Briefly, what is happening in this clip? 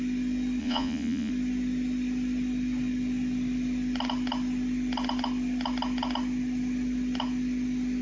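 Geiger-counter dosimeter sounding each detected count as a short beep, at random, irregular intervals.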